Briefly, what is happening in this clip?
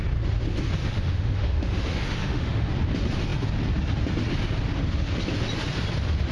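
Double-stack intermodal freight cars rolling past at close range: a steady loud rumble of steel wheels on rail, with regular clickety-clack of the wheels.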